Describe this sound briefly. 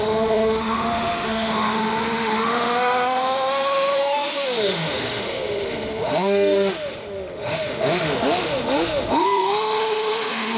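Small two-stroke petrol engine (G290RC, 29cc) of a Losi 5ive 1/5-scale RC truck running under throttle as it drives.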